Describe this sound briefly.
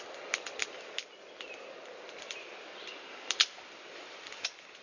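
Small wood fire crackling, with irregular sharp pops and snaps over a faint hiss.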